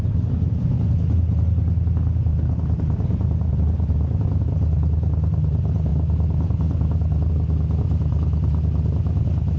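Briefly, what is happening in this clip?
Engine idling with a steady, low, even rumble.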